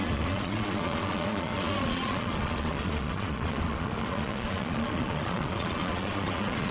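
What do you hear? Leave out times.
Diesel engine of a Case crawler excavator running steadily as the machine works, a constant mechanical din with a steady hum and a higher whine over it.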